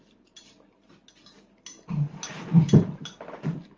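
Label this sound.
fork on plate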